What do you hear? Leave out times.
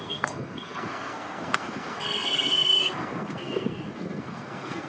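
Road traffic running past.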